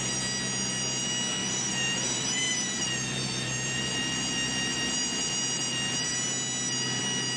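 Cessna 172's piston engine and propeller droning steadily in flight, heard inside the cabin.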